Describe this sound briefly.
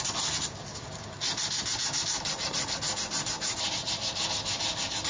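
Hand-sanding a mammoth-tooth knife handle with abrasive paper.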